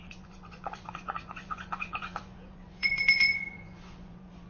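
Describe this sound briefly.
Small footed glass cup being handled and struck: a run of light clicks and scrapes.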